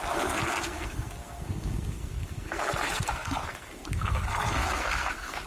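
Muddy pond water sloshing and swishing as a mosquito net is dragged through it by people wading, in surges near the start, about three seconds in, and again a second or so later, over a low rumble.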